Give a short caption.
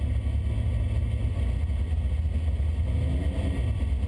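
The 1965 Plymouth Belvedere drag car's engine heard from inside the cabin.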